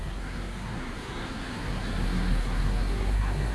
北河村活動中心, Gongguan Township - Small settlements in the mountains
Small settlements in the mountains, traffic sound, The sound of birds, The dog sound came from afar, Binaural recordings, Sony PCM D100+ Soundman OKM II